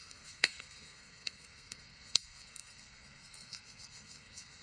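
Outer bark being peeled and stripped by hand from a thorn-bush stem to reach the inner bark for cordage: a few sharp, scattered snaps and cracks.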